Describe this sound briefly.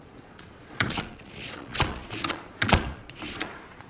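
Wooden patio door pushed shut and knocking against its frame: several knocks.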